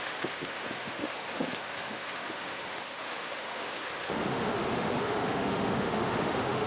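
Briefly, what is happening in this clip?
Heavy rain pouring down steadily and splashing on pavement and car roofs.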